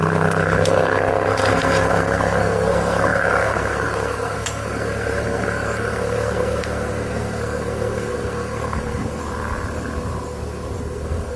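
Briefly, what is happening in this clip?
A steady engine hum that slowly fades away.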